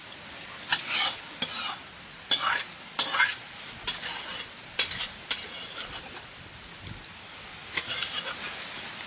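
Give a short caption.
Metal spoon stirring and scraping chicken curry in a steel kadhai.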